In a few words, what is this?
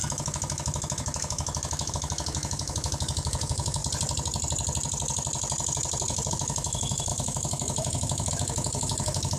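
outboard motor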